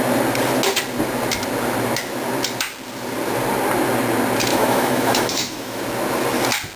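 Scattered light clicks and taps of small metal rifle parts and tools being handled during assembly, over a steady background hum.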